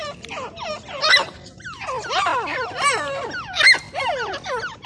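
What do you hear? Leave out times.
Caged grey francolins (teetar) calling: loud, rapid runs of repeated shrill notes in two long bouts with a short break between them. Quieter scattered calls follow.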